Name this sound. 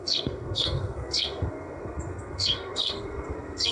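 bird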